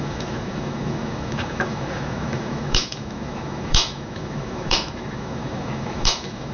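Four sharp clicks, roughly a second apart, over a faint steady background hiss; the clock radio's speaker gives out no sound.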